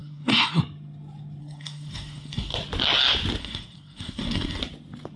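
Pet parakeet calls: a sharp call with a falling pitch about half a second in, then harsher, rasping calls around three seconds and again near four and a half seconds, over a steady low hum.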